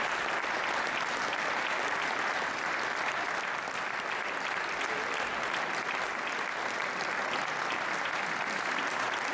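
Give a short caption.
A large audience applauding steadily in a concert hall, the clapping even and unbroken throughout.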